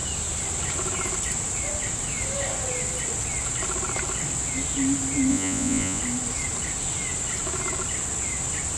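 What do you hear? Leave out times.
Insect chorus: a steady, unbroken high-pitched drone. Faint short chirps and calls come and go beneath it.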